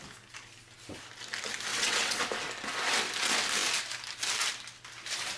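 Packing paper crinkling and rustling as it is crumpled and pulled out of a new backpack diaper bag, louder in the middle.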